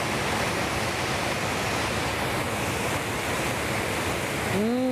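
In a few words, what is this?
waterfall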